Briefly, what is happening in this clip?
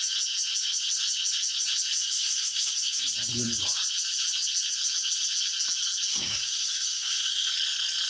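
A dense insect chorus: a steady high buzz with a fine, rapid pulse.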